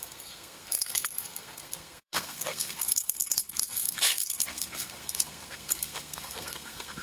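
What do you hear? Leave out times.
Two dogs play-wrestling, mouthing and chewing at each other's faces: scuffling and mouth noises with occasional dog vocalising.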